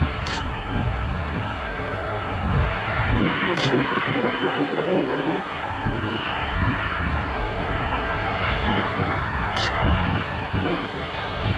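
Boeing 777-200ER's jet engines running as the airliner taxis, a steady rumble with a thin high whine. Three brief clicks sound, one early, one about three and a half seconds in and one about nine and a half seconds in.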